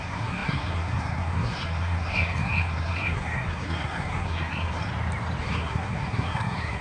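Outdoor background of a steady low rumble with birds chirping in short rising and falling calls, and faint hoofbeats of a horse working on a sand arena.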